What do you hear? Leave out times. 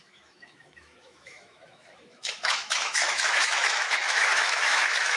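Large audience applauding.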